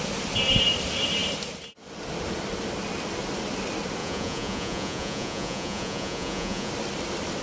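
Steady hiss of falling rain. About half a second in, a cockatiel gives a short two-part chirp. The sound cuts out briefly near two seconds, then the rain resumes.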